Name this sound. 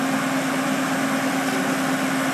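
telehandler engine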